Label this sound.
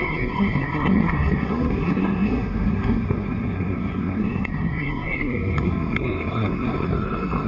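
fire engine siren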